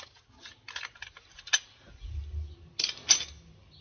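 Metal clicks and knocks from a tool pressing a Mercedes-Benz GLC's rear brake caliper piston back into its bore. There is a short low rumble a little after two seconds in, and the two loudest sharp clicks come about three seconds in.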